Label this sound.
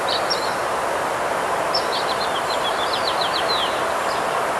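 engine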